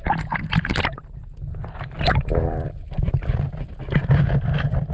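Water sloshing and gurgling around a camera dipped just below the surface: a steady low rumble broken by irregular knocks and splashes.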